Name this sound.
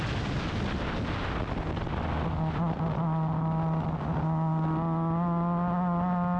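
race car engine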